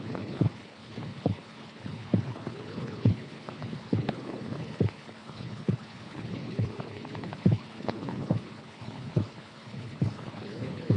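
Heartbeat-like thumping, about two uneven beats a second, with a low hum that swells and fades every few seconds.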